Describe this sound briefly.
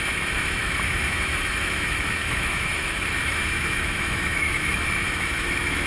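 Small Honda scooter running steadily at road speed, its engine hum under wind and road noise on a handlebar-mounted camera.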